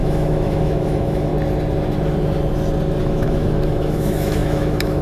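Inside a Class 455 electric multiple unit moving at low speed: a steady electrical hum with several held tones over a low running rumble, and a single sharp click near the end.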